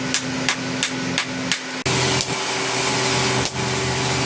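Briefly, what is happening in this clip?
Hand hammer and sledgehammer striking a red-hot steel bar on an anvil in turn, forging it into a knife blade.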